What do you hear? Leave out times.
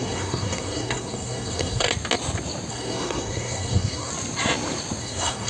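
Mountain bike rolling slowly through a wet, grassy rut: faint tyre and trail noise with a few sharp clicks and knocks from the bike.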